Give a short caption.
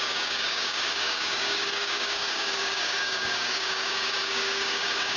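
Sandia carpet extractor running steadily, its plastic wand drawn across a fabric car floor mat to suck out sprayed-on foaming carpet cleaner. It gives a constant suction rush with a slightly wavering motor hum.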